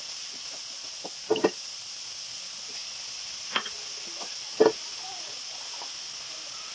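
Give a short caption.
Cauliflower frying in a pan with a faint steady sizzle, with a few sharp knocks of kitchenware against the pan as ingredients go in.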